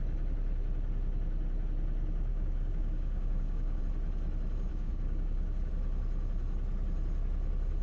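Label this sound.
diesel engine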